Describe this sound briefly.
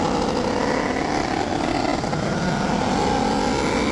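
Block surfacing machine running with a steady motor hum.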